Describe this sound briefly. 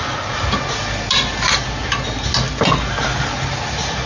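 Long metal spoon clinking and scraping against the side of an aluminium stockpot as boiled pork leg is lifted out of the broth: about nine sharp knocks.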